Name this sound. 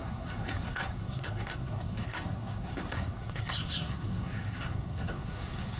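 bird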